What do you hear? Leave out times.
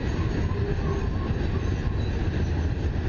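Freight train rolling past, its cars giving a steady low rumble on the rails.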